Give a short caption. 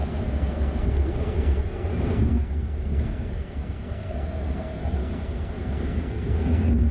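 BART train running along the track, heard from inside the car.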